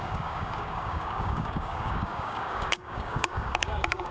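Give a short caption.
Strong wind buffeting the microphone.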